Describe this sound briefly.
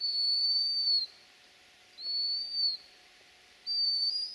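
Three high, steady whistled notes.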